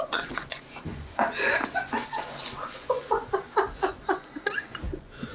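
A woman laughing hard in short, breathy bursts, with one sharp knock a little under one and a half seconds in.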